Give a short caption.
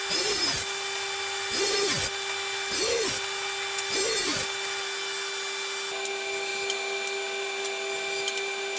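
Table saw crosscutting Douglas fir framing lumber into short blocks.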